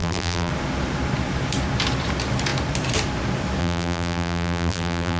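Light clicks and taps from handling a bare laptop LCD panel, its metal frame knocking lightly as it is brought onto the chassis, over a steady low hum.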